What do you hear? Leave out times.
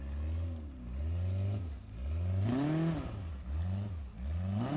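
Formula Offroad unlimited-class buggy's engine working hard up a steep dirt hill.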